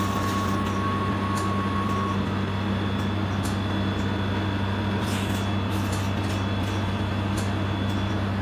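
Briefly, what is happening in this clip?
ABL80 FLEX blood gas analyzer running its sensor initialization: a steady low machine hum with a thin high whine that starts and stops a few times as it pumps solution through the new sensor cassette.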